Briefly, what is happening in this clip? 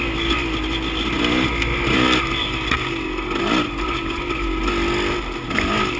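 Dirt bike engine running at moderate revs along a rough trail, its pitch rising and falling a little, with frequent sharp knocks and rattles from bumps.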